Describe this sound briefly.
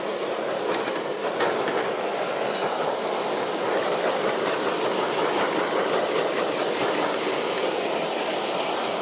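Steady rushing hiss of a handheld butane blowtorch flame, with food sizzling on a hot flat-top griddle.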